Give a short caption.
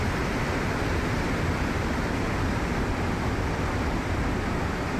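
Flash-flood torrent of muddy water surging down a street, a loud steady rush of churning water.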